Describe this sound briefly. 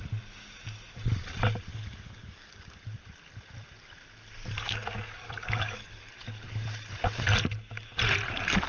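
Water sliding and splashing heard from a camera carried down a water slide.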